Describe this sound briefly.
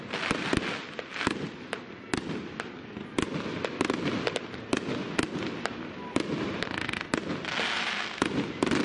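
Fireworks display.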